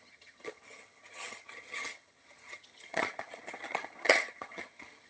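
Action-figure packaging being worked open by hand: irregular crinkling and clicking, busier in the second half, with one louder snap a little before the end.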